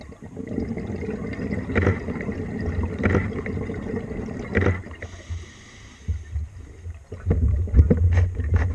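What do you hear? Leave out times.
A scuba diver breathing through a regulator, heard underwater through the camera housing: long bubbling exhalations as low rumbling stretches, short hissing inhalations between them, and scattered sharp clicks.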